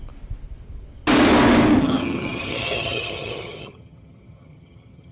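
A sudden, very loud, harsh burst of noise about a second in, lasting over two seconds. It has a shrill wavering tone in its middle and dies away before the end.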